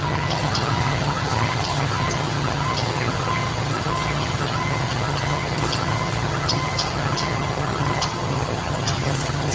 Radojewo, Poznan city limits - horses pen
three horses spending thier Sunday in an untended orchard, moving little, chewing tussocks of grass.
Poznan, Poland, 12 July